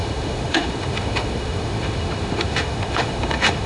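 Scattered sharp clicks and clinks from handling a titanium cook pot with its wire handle and a freeze-dried meal pouch, the loudest just under a second in and a few more close together near the end, over a steady low background noise.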